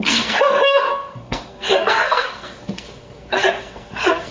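People laughing in short bursts, with one sharp smack about one and a half seconds in.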